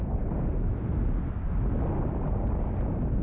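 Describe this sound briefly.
Loud, steady wind rushing over the camera microphone during a tandem parachute descent under an open canopy.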